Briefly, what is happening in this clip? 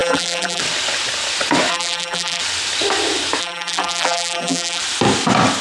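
Blended chilli and shallot paste sizzling in hot oil in an aluminium wok, with a steady hiss.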